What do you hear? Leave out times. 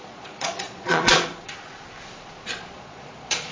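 Thin PVC ceiling tile and small metal grid pieces being handled on a tabletop: irregular clicks, taps and plastic rustles, with a few sharper knocks.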